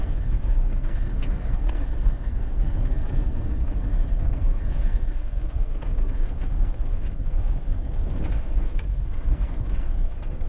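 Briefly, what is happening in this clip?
Camper van driving, heard from inside the cab: a steady low engine and road rumble with light rattling of the van's fittings.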